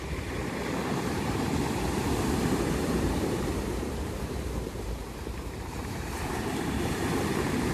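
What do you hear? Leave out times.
Sea waves washing onto the shore.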